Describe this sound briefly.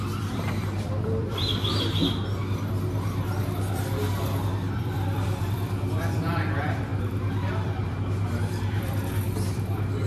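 Radio-controlled rock crawler with four-wheel steering working slowly over logs and rocks.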